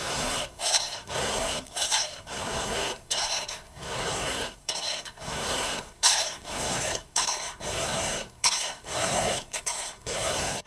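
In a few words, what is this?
file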